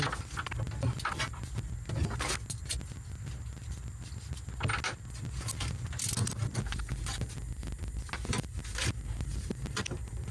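Metal hooks and buckles of tie-down straps clinking and rattling as they are handled, with scattered sharp clicks, the loudest about six seconds in, over a steady low hum.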